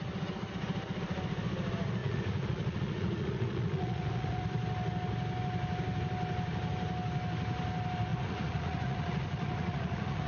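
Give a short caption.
Motorcycle engines idling steadily at close range.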